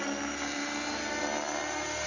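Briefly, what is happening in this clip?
Align T-Rex 700N nitro RC helicopter in flight: its two-stroke glow engine and spinning rotors make a loud, continuous whine. The pitch keeps rising and falling as the helicopter manoeuvres.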